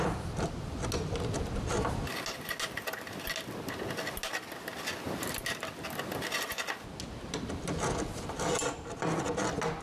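Torque wrench ratcheting in short runs of clicks as the bolts of a hydraulic hose repair clamp are tightened to 35 foot-pounds, with a few sharper clicks near the end.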